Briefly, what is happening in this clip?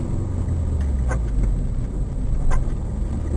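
Steady low rumble of a vehicle cruising on a wet highway, heard from inside the cab.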